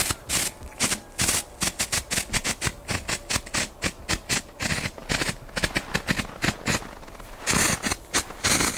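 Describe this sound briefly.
Class 1 ground strobe (Nico Strobe) going off.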